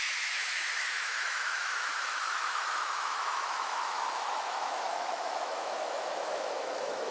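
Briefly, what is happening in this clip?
A DJ white-noise sweep falling slowly and steadily in pitch, the closing effect of a dance remix.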